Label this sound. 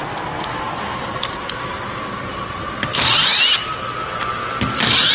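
power driver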